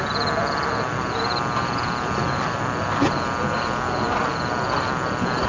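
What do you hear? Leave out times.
Outdoor ambience of a murmur of distant voices.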